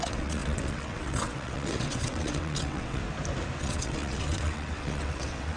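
Crunchy potato crisps being chewed and handled, heard as scattered short, sharp crunches and clicks.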